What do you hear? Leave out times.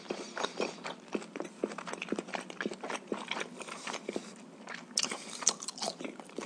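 Close-miked chewing of a piece of grilled shashlik meat: a steady run of small, sharp mouth clicks.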